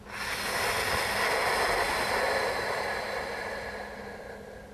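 A long, slow breath out: a soft hiss that swells for about a second and then fades away over the next three.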